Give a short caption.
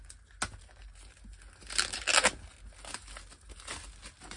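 Plastic shrink wrap crinkling as it is torn off a cardboard punch board.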